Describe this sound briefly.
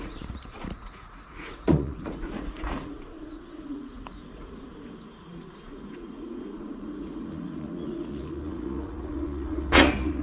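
Truck's power liftgate lowering.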